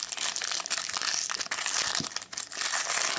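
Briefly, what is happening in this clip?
Foil wrapper of a trading-card pack crinkling as it is torn open and handled, a dense crackle of many small clicks.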